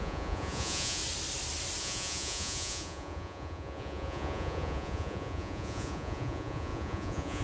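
Steady low machinery rumble, with a loud hiss for about two seconds near the start and a brief squeal near the end.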